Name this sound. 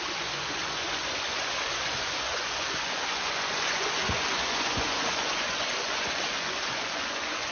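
creek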